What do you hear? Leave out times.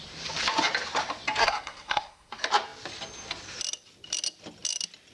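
Hand tools and loose metal parts of a lawn mower being worked: scattered metallic clicks, clinks and knocks throughout, with bursts of rapid clicking later on.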